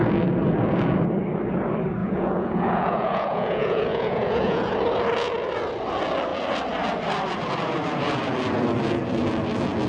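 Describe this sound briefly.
Eurofighter Typhoon's twin Eurojet EJ200 turbofans running loud as the jet passes overhead.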